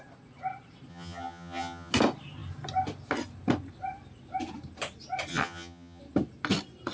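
Kitchen knife cutting vegetables on a plastic cutting board: about ten sharp knocks at uneven intervals, the loudest about two seconds in. Behind them an animal gives short repeated calls, a few a second.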